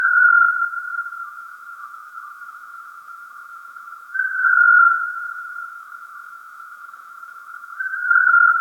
Sound effects > Animals
Sparrows slowed down to 25% speed, then manipulated with SpecOps VST from Unfiltered Audio. Frequency shifted upwards. Also used a passband filter before and another after the SpecOps effect to really focus only on the frequencies of interest and eliminate unwanted ambient noise.